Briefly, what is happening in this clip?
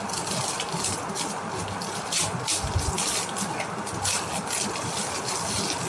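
Clear plastic packaging crinkling and rustling as it is handled and opened.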